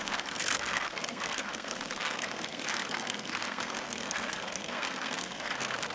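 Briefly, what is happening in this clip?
Wind rushing over a bike-mounted camera at road speed, buffeting in gusts, with road-bike tyres hissing on asphalt.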